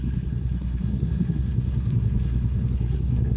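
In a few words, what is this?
motorcycle engine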